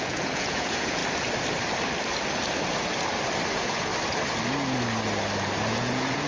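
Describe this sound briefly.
A stream in spate, swollen with overflow from ponds, rushes over rocks in a steady wash of water.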